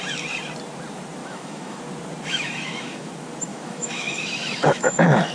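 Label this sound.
bird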